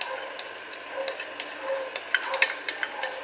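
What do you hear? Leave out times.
Plastic spatula clicking and scraping against a ceramic bowl as beaten egg is scraped out into a frying pan.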